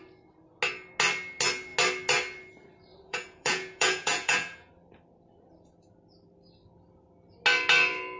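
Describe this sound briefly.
Claw hammer tapping a headset cup into the head tube of a bicycle frame.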